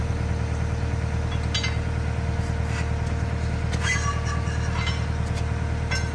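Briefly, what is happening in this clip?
Heavy-equipment engine idling steadily, with a few sharp clinks and knocks as the rubber track is worked onto the loader's sprocket and idlers.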